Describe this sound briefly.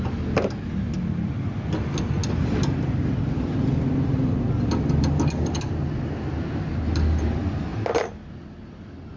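Scattered metal clicks and clinks from a screw-type bushing press and wrench being worked on the lower suspension arm as the new bushing is pressed in, over a steady low rumble.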